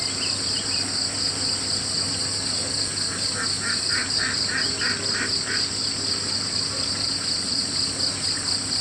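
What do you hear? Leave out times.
Dawn chorus of insects trilling steadily in two high, pulsing bands.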